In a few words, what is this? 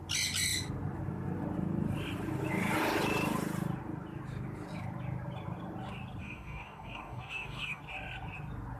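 bird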